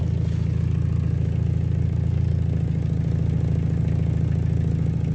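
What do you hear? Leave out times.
Dodge Neon's four-cylinder engine idling steadily, heard from under the car by the exhaust. This is its first run with the newly welded-in high-flow catalytic converter and without the earlier exhaust leak.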